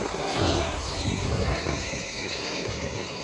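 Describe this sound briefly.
Light propeller aircraft engine running, mixed with wind noise on the microphone.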